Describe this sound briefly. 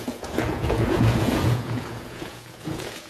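Hands crushing and squeezing a box of crumbled Picsil gym chalk blocks, plain and dyed, in irregular crunches and soft powdery thuds.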